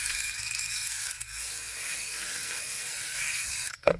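Aerosol can of car AC foam cleaner spraying through a hose into the air-conditioning ducts and evaporator: a steady hiss that stops abruptly about four seconds in, followed by two short clicks.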